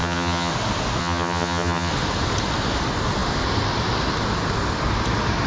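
Steady rush of water pouring over a low concrete weir (low-head dam) on a creek, loud enough that it needs talking over.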